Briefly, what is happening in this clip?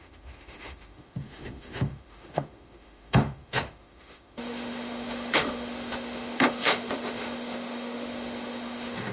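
Hardwood pieces being handled and set down on a wooden workbench: a series of sharp wooden knocks and clicks.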